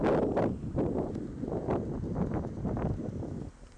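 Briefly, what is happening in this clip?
Wind buffeting the microphone.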